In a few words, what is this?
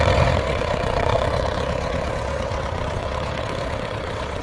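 tractor engine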